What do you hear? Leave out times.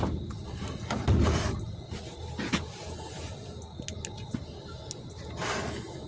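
Scattered light clicks and knocks of hand tools and plastic parts as a Stihl MS 192 T chainsaw is taken apart by hand.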